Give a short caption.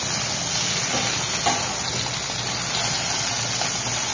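Chicken pieces sizzling on the wire rack of an electric grill, a steady hiss, with a few light clicks as a metal spatula knocks against the rack while turning the pieces.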